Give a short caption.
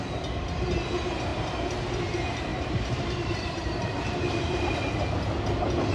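Double-stack intermodal freight train's well cars rolling steadily past, wheels clattering over the rails with a wavering, repeating squeal of steel wheels.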